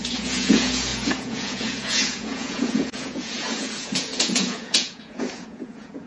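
Soft rustling and shuffling of a person getting down onto the floor in a small room, with a few light knocks scattered through.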